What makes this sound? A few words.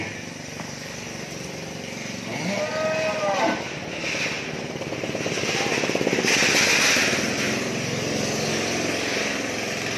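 cow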